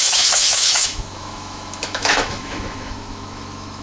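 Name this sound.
spray nozzle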